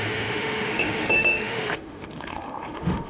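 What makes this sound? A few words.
spoon and mug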